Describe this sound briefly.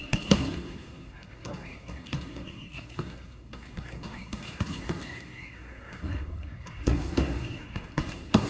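Gloved punches landing on a hanging heavy bag: irregular thuds in quick combinations with short pauses between them.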